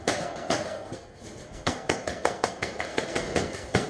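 Paintball markers firing: a few single pops, then a rapid string of about five shots a second.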